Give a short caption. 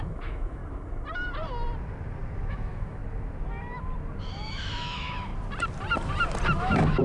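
Birds calling over the water with goose-like honks.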